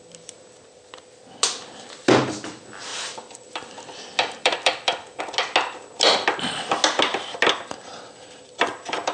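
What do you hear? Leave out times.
Scattered clicks, taps and knocks of tools and small metal parts as a motorcycle's brake pedal is being unbolted.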